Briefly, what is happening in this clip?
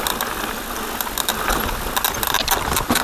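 Mountain bike riding down a rough, stony track: tyres rolling over gravel and rocks.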